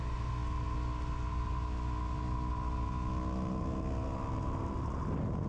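Yamaha WR250 single-cylinder four-stroke engine running at fairly steady revs while the bike is ridden. A rushing noise builds near the end as the engine note blurs.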